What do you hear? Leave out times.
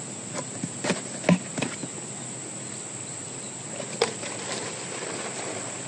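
Liquid poured from a plastic jug into a plastic bottle.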